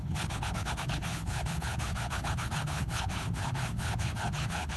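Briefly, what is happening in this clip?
Small sanding pad rubbed briskly back and forth along the edge of a black felt cowboy hat brim, touching up the freshly cut brim edge.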